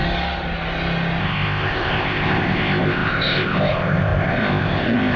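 A 4x4 SUV's engine running as it climbs a snowy slope, its note slowly falling in pitch, then cutting off abruptly.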